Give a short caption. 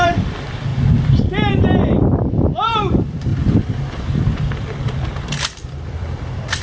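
Rifle volleys fired in salute by an honour guard, each sharp crack preceded by shouted drill commands.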